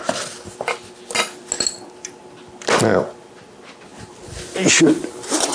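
Metal bookbinding tools, a steel straightedge and knife, clicking and clinking as they are handled and set down on the bench: a few separate sharp clicks, one with a short metallic ring, and a louder knock about two and a half seconds in.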